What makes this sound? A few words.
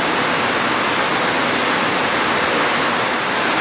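rain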